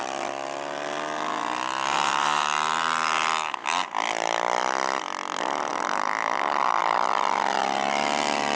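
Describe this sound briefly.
Snow bikes' dirt-bike engines revving, the pitch rising and falling constantly with the throttle as they ride through deep powder.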